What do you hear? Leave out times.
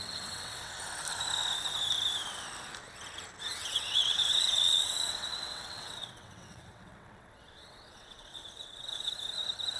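Dromida DB4.18 electric RC buggy running in repeated bursts, its motor and drivetrain giving a high-pitched squealing whine that rises and falls in pitch and loudness, with hiss from the tyres scrabbling on dirt and gravel.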